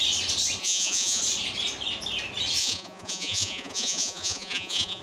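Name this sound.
cockatiel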